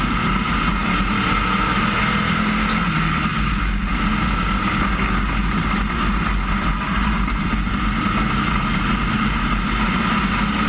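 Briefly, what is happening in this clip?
IMCA Sportmod dirt-track race car's engine running hard at racing speed, heard from inside the cockpit.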